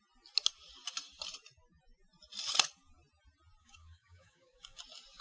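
Tape measure clicking and rattling as its blade is pulled out and retracted, with a louder zip about two and a half seconds in that ends in a sharp snap.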